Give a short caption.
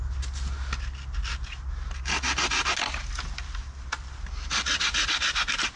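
Small folding hand saw cutting dry dead branches into firewood.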